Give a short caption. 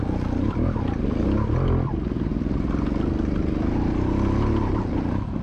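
Trials motorcycle engine running continuously while riding, its revs rising and falling repeatedly as the throttle is worked.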